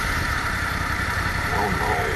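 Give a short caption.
Steady wind rush and road noise on a motorcycle-mounted camera while riding, with the motorcycle's engine running underneath.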